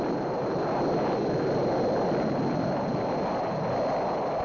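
Jet aircraft in flight: a steady, dense rushing noise of jet engines passing overhead, swelling slightly a couple of times.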